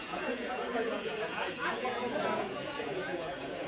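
Indistinct chatter of several people talking at once, no single voice clear.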